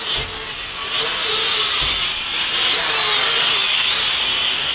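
JJRC H31 quadcopter's motors and propellers whining, the pitch rising and falling as the throttle changes. It gets louder about a second in as the drone flies close.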